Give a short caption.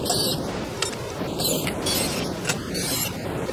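Hands handling a wooden wall barometer with a brass bezel on a workbench: scattered sharp clicks and taps with short scraping rubs at irregular moments.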